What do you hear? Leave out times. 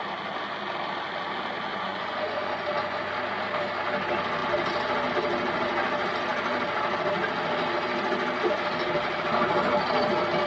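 Metal lathe running under power with a steady mechanical whine of motor and gearing.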